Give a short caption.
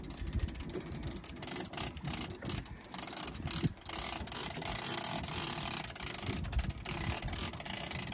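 Conventional big-game fishing reel being cranked against a heavy hooked fish, its gears giving a rapid, continuous clicking.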